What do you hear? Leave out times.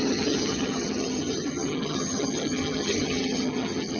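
Mi-17 helicopter's turbine engine running steadily close by, a continuous loud drone with a steady low hum.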